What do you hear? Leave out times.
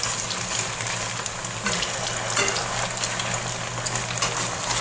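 Tofu fritters deep-frying in hot oil in a non-stick wok, a steady crackling sizzle. A spatula stirs and turns them in the oil.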